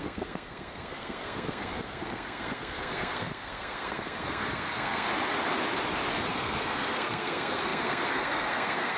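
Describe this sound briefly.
Ocean surf breaking on rocks and washing up a sandy cove, with wind on the microphone.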